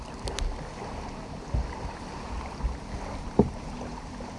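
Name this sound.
boat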